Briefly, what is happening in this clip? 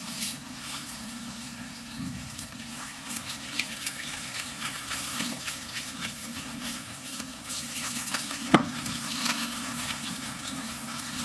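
Laundry being hand-washed in a sink: wet, soapy cloth scrubbed and rubbed together with scratchy, sloshing sounds, with water running from a tap.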